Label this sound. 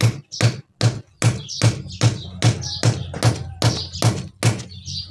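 hoof knife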